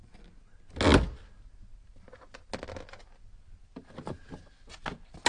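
Plastic Christmas-tree body clips being pried out of a car's rear package tray with an upholstery tool. There is a loud pop about a second in, then scattered clicks and the rustle of plastic trim being handled, and another sharp snap near the end.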